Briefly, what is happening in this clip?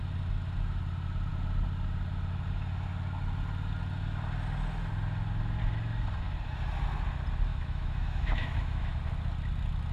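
Motorcycle engine running at low road speed, with wind rumbling on the microphone.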